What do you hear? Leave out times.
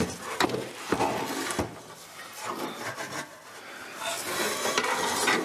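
A Suburban SF-30F RV furnace's sheet-metal case being handled and turned over on a workbench.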